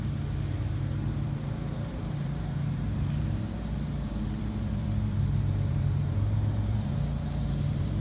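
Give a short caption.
A steady mechanical drone of a running engine or motor.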